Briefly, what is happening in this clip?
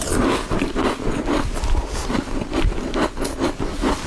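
Freezer frost being bitten and chewed: a continuous run of close, crisp crunching.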